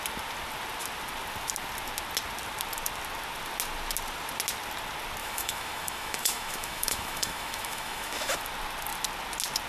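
Small wood campfire burning low on glowing embers, crackling with sharp, irregular pops roughly every second over a steady hiss.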